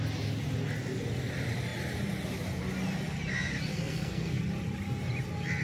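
Steady low hum of an engine or motor running, with a few faint short calls over it.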